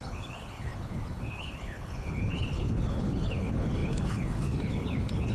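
Wind on the microphone with birds singing a short chirping phrase over and over, and a few sharp clicks in the second half, among them the wedge striking the golf ball.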